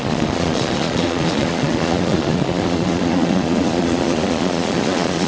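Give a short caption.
Freight train of covered hopper cars rolling past: a steady rumble with the clatter of wheels over the rails.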